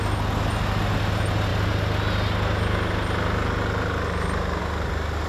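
Heavy diesel engines of a lorry tractor unit and following tractors rolling slowly past in a procession: a steady low drone.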